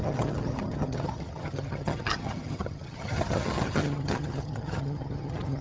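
A plastic sheet rustling and scattered clicks and knocks as it is pulled back off plastic jerrycans in the back of a car and the load is handled.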